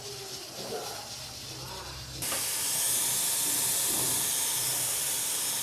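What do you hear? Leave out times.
Aluminium pressure cooker hissing steam.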